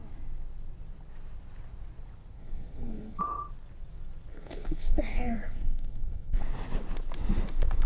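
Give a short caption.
Steady high-pitched chorus of insects, with faint distant voices and a few clicks.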